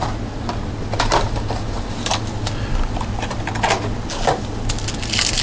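Hands handling a trading-card hobby box and opening a card pack: scattered light clicks and taps of cardboard and wrapper, with a short crinkle of the pack wrapper near the end. A faint low hum runs underneath.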